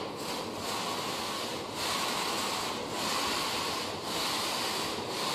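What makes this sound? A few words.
floor rubbing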